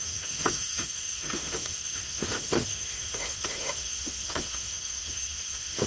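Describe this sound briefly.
Steady chorus of insects singing in several high, even bands, with scattered sharp clicks and knocks throughout.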